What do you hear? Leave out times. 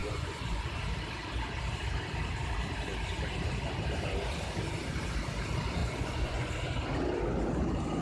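Overhead air dryers of a D&S car wash blowing a steady rush of air onto the car, heard from inside the car.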